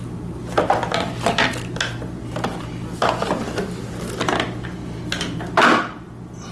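Knives, a hard black sheath and cardboard knife boxes being handled and set down on a wooden tabletop. It is a run of light knocks and scuffs, with one louder knock a little under six seconds in.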